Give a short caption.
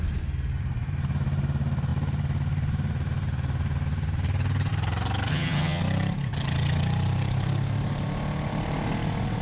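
Motorcycle engine running under way on the road, its note stepping up and down in pitch with throttle and gear changes.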